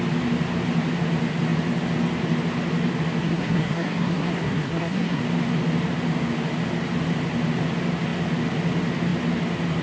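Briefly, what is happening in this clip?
Steady room background noise: an unchanging low hum with an even hiss, like a running fan or air conditioner.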